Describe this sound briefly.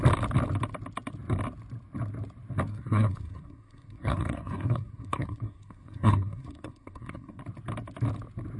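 Single scull being rowed.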